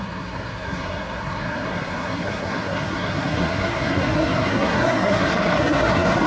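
A bus driving up the road toward the listener, its engine hum growing steadily louder as it approaches.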